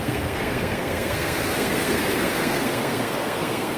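Sea surf washing steadily onto a shallow beach, with wind buffeting the microphone.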